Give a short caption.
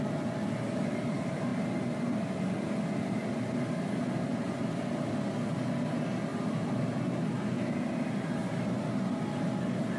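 Steady machine rumble with a hiss, heard from inside a stainless steel pipe.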